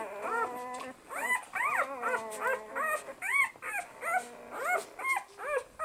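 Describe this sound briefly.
Newborn Australian Shepherd puppies whining and squeaking in quick, repeated high calls, several voices overlapping.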